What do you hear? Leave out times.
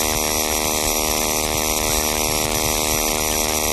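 Steady electrical mains hum, a buzz with many evenly spaced overtones, over a faint hiss, picked up in a drain inspection camera's recording.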